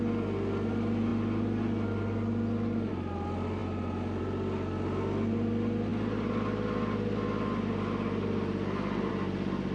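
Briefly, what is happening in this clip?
Site dumper's diesel engine running steadily with a strong even note.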